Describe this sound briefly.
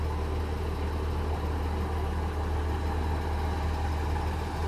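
Diesel railcar of the KiHa 100 series idling at a standstill, a steady low hum under engine noise. The sound changes abruptly a few times.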